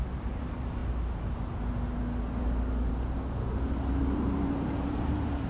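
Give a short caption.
Road traffic with a steady low rumble; one vehicle's engine note climbs slowly and gets louder.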